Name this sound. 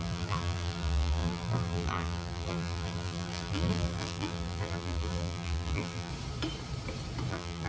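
frying food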